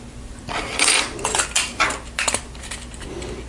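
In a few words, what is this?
Lego bricks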